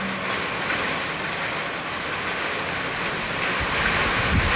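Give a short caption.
Steady hiss of rain falling on roofs and pavement.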